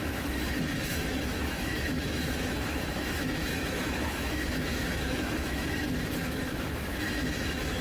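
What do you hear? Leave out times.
Norfolk Southern freight train cars rolling past steadily: wheels running on the rails with a faint high squeal and light clicking over the rail joints.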